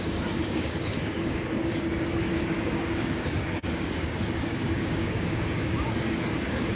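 Steady outdoor background noise with a constant low hum, and faint bird chirps here and there. The sound drops out for an instant about halfway through.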